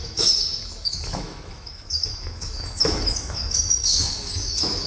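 Basketball shoes squeaking repeatedly on a wooden court floor, with a basketball bouncing a few times at uneven intervals.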